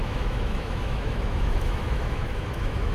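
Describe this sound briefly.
Steady rumble of a car driving, heard from inside the cabin.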